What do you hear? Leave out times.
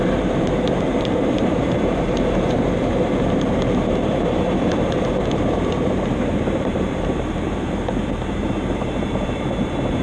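HO scale model trolley running along its track, heard from on board: a steady motor and wheel whir with scattered light clicks from the wheels on the rails.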